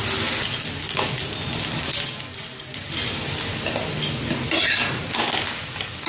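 Methi thepla sizzling in oil on a hot tawa, with several clinks and scrapes of a steel spoon and spatula against the pan as oil is spread over the flipped flatbread; the scraping is loudest in the second half.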